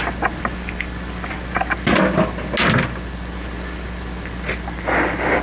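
Scattered small clicks and a few short knocking, scraping rattles from the chimney inspection camera rig as it is fed down the flue. A sharp click comes a little under 3 seconds in and a brief rustle near the end, over a steady low hum.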